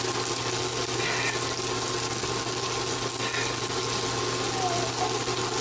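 Sausage patties frying in a nonstick pan on an induction cooktop: a steady sizzle over a low, even hum.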